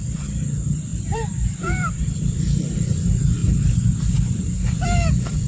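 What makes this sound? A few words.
monkey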